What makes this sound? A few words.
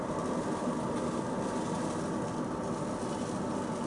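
engine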